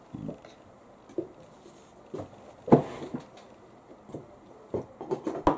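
Cotton fabric being handled and shifted on a table: a string of short rustles and light knocks, one louder about halfway through and a busier run near the end.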